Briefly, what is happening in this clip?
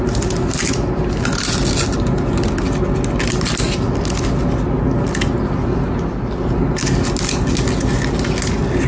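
A knife cracking through the hard chocolate coating of Oreo cream cheese balls and into the soft filling: spells of small crunching, crackling clicks over a steady low hum.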